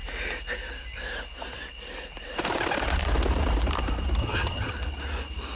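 Forest ambience with birds chirping. About two and a half seconds in, a quick rattling flurry of clicks lasts about a second and a half.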